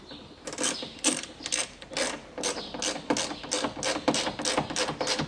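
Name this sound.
ratchet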